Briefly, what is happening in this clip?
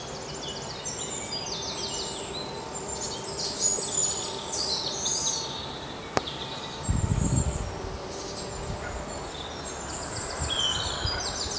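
Countryside ambience of small birds chirping and trilling in short, high-pitched phrases again and again.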